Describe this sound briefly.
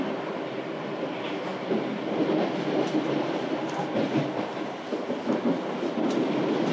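Running noise heard inside a South West Trains electric train carriage in motion: a steady rumble of wheels on the track with scattered clicks as they pass over rail joints, swelling louder several times.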